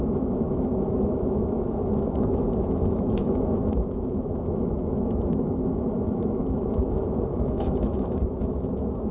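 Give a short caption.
Road bike rolling along an asphalt path: a steady rumble of tyre noise mixed with wind buffeting the microphone, with a few faint ticks.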